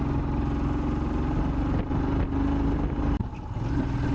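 Motorcycle engine running as the bike is ridden, heard from the rider's own machine; the engine note eases and changes about three and a half seconds in.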